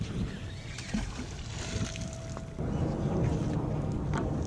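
Lake water lapping and sloshing against a wooden dock, with wind on the microphone, growing rougher and louder about three seconds in. A single sharp knock comes about a second in.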